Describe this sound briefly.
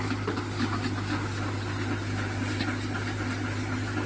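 Tractor-driven crop thresher running steadily: a constant low engine drone with a noisy rattle of dry plants going through the machine above it.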